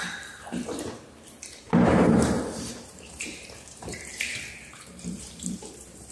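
Mealtime sounds of hand-eating rice and fish curry from steel plates, with a child drinking water from a steel tumbler. A sudden louder sound about one and a half seconds in tails off over about a second, with small scattered sounds around it.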